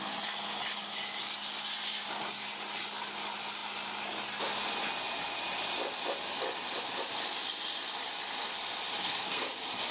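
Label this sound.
water spray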